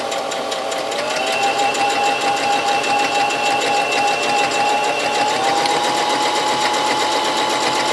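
Singer Talent electric sewing machine running steadily, its needle stitching through quilt batting and fabric. The motor's whine steps up slightly in pitch twice, about a second in and again about five and a half seconds in, as it speeds up.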